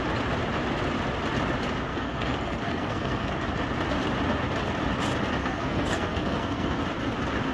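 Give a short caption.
Heavy rain falling on a small greenhouse, heard from inside: a dense, even rush of drops on the roof and glass panes, holding steady throughout.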